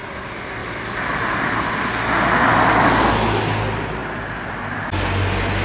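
A car passing by on a street, its noise building to a peak about three seconds in and then fading. Just after five seconds the background cuts abruptly to a steadier street traffic sound.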